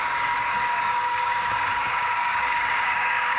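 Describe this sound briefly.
Sound-equipped HO scale model diesel locomotive, its DCC sound decoder playing a diesel engine running through the model's small speaker: steady, with a constant high-pitched tone.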